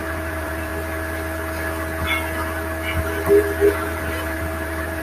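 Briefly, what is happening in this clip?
Steady low electrical hum on the recording, with a few faint short ticks.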